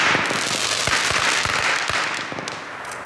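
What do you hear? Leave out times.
Black Cat Fireworks Fiesta, a 96-shot 200-gram consumer fireworks cake, firing shot after shot.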